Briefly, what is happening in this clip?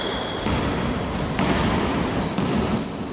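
A basketball being dribbled on a wooden gym floor, with players' footsteps on the court, echoing in a large hall.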